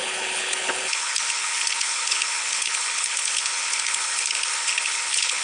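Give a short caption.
Plastic control knobs being pushed back onto a mixing desk's potentiometer shafts.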